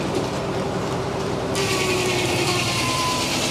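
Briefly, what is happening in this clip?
Frick sawmill's large circular head saw and its belt drive running.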